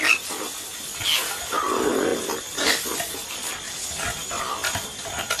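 Male koalas fighting: harsh grunting and snarling calls, the strongest about two seconds in, with a few sharp knocks and scuffles.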